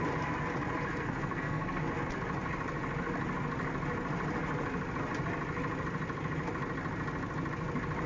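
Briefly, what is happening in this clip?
Steady, loud mechanical drone of an engine running at idle.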